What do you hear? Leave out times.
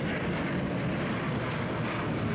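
Jet engines of twin-engine widebody airliners climbing out after takeoff. First a Boeing 777's engines, with a faint whine over the noise.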